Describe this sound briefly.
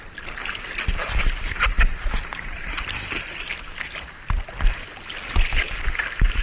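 Seawater sloshing and splashing against a surfboard, close to a board-mounted camera, with frequent sharp slaps of water at irregular intervals over a steady hiss.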